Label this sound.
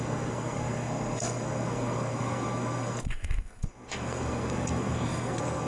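ultrasonic welder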